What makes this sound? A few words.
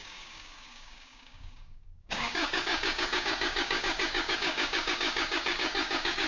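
engine cranking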